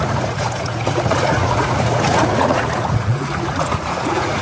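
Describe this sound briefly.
Small sea waves lapping and trickling against shoreline rocks, a steady, fairly quiet watery wash with small irregular splashes. A faint low hum sits underneath at times.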